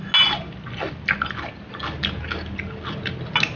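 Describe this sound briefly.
Close-up eating sounds: crisp bites and chewing of bitter gourd (ampalaya) slices, with a scatter of sharp clicks and clinks, some from the small ceramic dip bowl.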